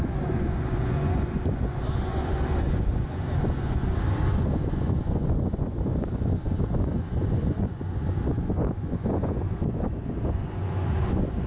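Open speedboat running at speed across choppy water: a steady engine rumble mixed with the rush of water and its wake, and wind buffeting the microphone in uneven gusts, mostly in the second half.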